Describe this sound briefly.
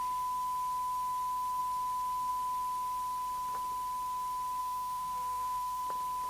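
Steady 1 kHz test tone from a Falcon FCB1281 FM CB receiver, played through a speaker while the set demodulates a signal generator's test signal during squelch and sensitivity testing.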